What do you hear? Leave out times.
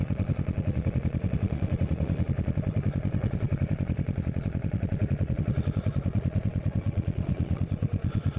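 Kawasaki Ninja 650R's parallel-twin engine running steadily at low revs, its pitch holding level as the bike rolls slowly over gravel.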